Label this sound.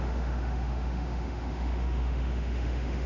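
vehicle engine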